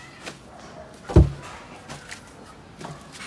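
Large plastic drum thudding against concrete steps as it is hauled up a stairway. One loud low thump comes a little before halfway, with lighter knocks and scrapes around it.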